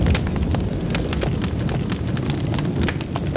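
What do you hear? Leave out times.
An explosion.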